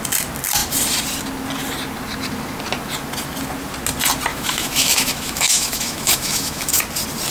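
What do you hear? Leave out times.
Close-miked paper sounds as a small photo print and paper strips are handled, folded, cut and torn: irregular crisp snips, crinkles and rustles.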